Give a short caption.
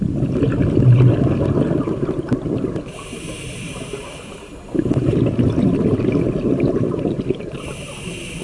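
Scuba diver breathing through a regulator underwater: a short hiss of each inhale through the demand valve.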